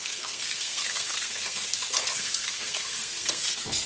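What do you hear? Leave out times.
Kitchen tap running into the sink while hands are washed under it, with uneven splashing.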